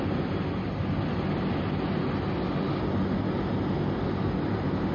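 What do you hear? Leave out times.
Diesel engines of several fire apparatus idling together during a morning apparatus check: a steady low drone.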